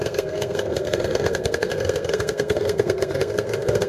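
Classic racing motorcycle engines idling together, running with a rapid, steady beat.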